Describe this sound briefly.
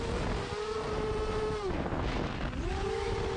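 Racing quadcopter's four DYS MT2206 2300kv brushless motors and 5045 props whining, the pitch falling and rising with the throttle.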